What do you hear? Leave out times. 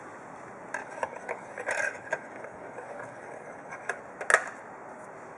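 Short plastic clicks and taps as a DVD is laid onto the open tray of a slim external DVD burner and pressed down onto the spindle hub.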